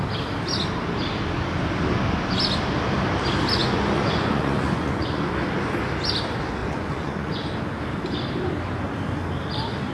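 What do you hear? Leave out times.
Small birds chirping in short high calls, repeated irregularly throughout, over a steady hum of street traffic.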